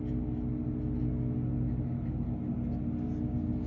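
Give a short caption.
Scattered clusters of small clicks and taps over a steady low hum.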